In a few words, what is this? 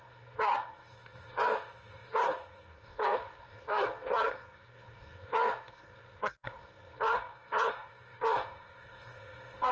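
animal call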